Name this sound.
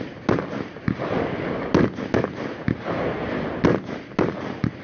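fireworks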